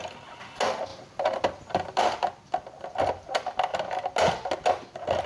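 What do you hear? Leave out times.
Toy 'Bandit' one-armed-bandit slot machine being played, its lever mechanism and spinning reels giving repeated irregular clicking and rattling.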